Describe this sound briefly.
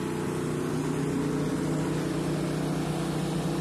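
Pressure washer engine running steadily.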